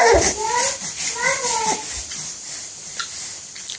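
Baby vocalizing: one loud squeal, then two shorter coos whose pitch rises and falls, all in the first two seconds.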